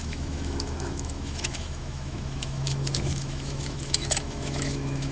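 Light, scattered metallic clicks and ticks from a C-clamp screw being turned with a socket wrench against an old brake pad, pressing the brake caliper pistons back in; two sharper ticks come about three and a half seconds in. A steady low hum starts about two and a half seconds in.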